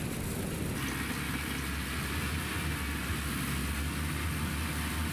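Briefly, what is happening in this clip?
UAZ Bukhanka van's engine working under load as the van claws up out of a muddy ditch, short of grip, on a tow line.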